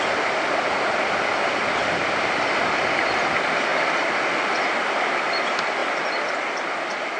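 Shallow river water running over a gravel riffle: a steady rushing hiss that slowly fades out near the end.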